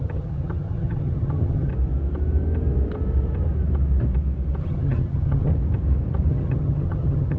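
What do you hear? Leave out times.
Car engine and road rumble heard from inside the cabin as the car pulls away and drives on, growing louder as it gathers speed.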